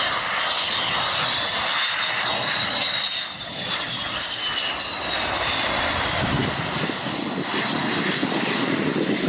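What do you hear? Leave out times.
A jet airliner's engines heard faintly as a high whine that slowly falls in pitch while it rolls along a snowy runway.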